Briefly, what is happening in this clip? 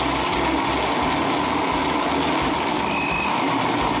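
Countertop blender motor running steadily at speed, churning crushed ice and fruit into a slush.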